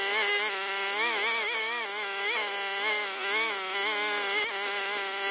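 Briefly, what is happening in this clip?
String trimmer running and cutting grass and weeds, its motor pitch dipping and recovering over and over as the line meets the growth.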